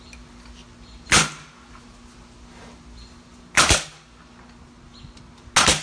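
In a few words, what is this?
nail gun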